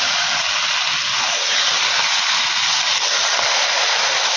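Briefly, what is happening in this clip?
Heavy rain falling: a loud, steady hiss that keeps the same level throughout.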